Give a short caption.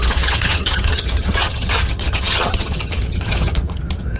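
Foil wrapper of a Bowman Chrome baseball card pack being torn open and crinkled by hand.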